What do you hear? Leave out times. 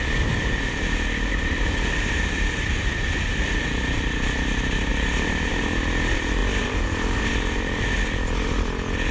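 Single-cylinder four-stroke dual-sport motorcycle engine running at a steady cruising speed, with wind rushing over the bike-mounted camera's microphone.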